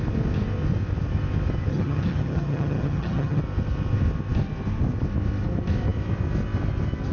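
Honda Transalp 750's parallel-twin engine running steadily at about 70 km/h on the open road, gaining a little speed, with wind buffeting the microphone.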